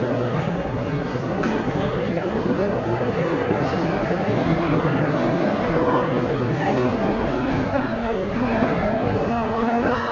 knight's hall, Brežice castle, Slovenia - voices
Slovenija, European Union, 22 June 2013